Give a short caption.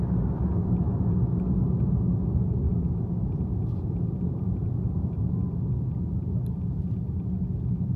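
Steady low rumble of a car driving.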